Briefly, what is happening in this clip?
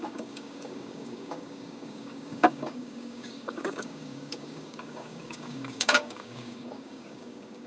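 Scattered light clicks and knocks from a plastic tung oil bottle and a metal boiled linseed oil can being handled and set down on a worktable.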